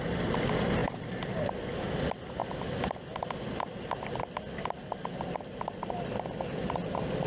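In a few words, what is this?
moped engine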